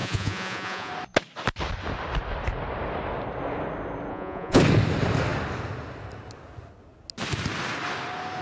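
A tannerite explosion set off by a rifle shot: a long, loud rumbling boom. The boom is heard several times with abrupt cuts between them, and the loudest blast comes about four and a half seconds in and dies away over a couple of seconds.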